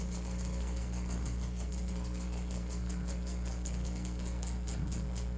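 Spinning prize wheel clicking as its pegs strike the pointer, rapid at first and gradually slowing as the wheel winds down.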